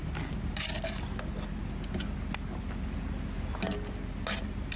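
A steady low motor hum runs throughout, with about seven scattered sharp clicks and knocks; about a second in, one of them is a longer rustle.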